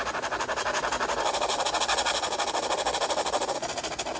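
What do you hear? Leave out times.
Fine-tip pen scratching in quick, dense strokes across the aluminium back of an iPhone 6s.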